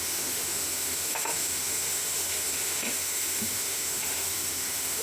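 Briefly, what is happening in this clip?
Steady hiss of food cooking on the stove, with a few light clicks of utensils.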